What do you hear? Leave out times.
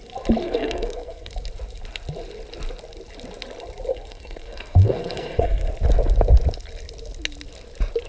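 Sea water sloshing and bubbling close to the microphone.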